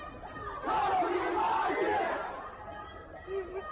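Hundreds of students shouting the same four-syllable Chinese obscenity together as a crowd chant. It swells loudest from about a second in and eases off after three seconds.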